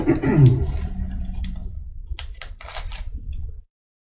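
A man coughs near the start, then a few scattered light clicks follow over a low background hum; the sound cuts out completely just before the end.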